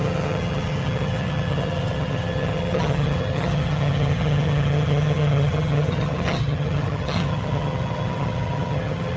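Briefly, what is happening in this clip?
2010 Bobcat S220 skid steer loader's diesel engine idling.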